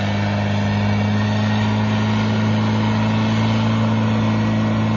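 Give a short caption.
Custom rice-paddy tractor's engine running at a steady speed, a constant low drone, while the tracked machine drives through the flooded field.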